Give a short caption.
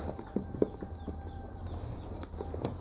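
Cardboard box being cut open: scissors and a pointed tool slitting and scraping along the packing tape, with rustling cardboard and scattered clicks and knocks as the box is handled.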